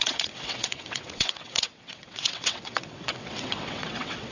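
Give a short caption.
Dry kindling twigs and grass crinkling and snapping as they are handled and fed onto a freshly lit wood fire, with the fire's own crackle.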